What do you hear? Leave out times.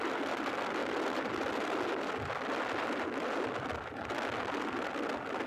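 Motorcycle engine running on the move, mixed with heavy wind rushing over the microphone. The rush swells and eases with the ride.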